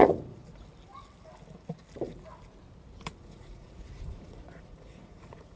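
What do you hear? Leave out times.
Hands handling a greasy whole roast lamb, making scattered wet squelches and sharp clicks as its legs are tucked into slits in the meat.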